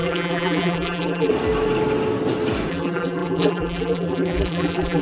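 Vintage heritage tram rolling along street rails, with a steady whine held for a few seconds that fades out about four seconds in.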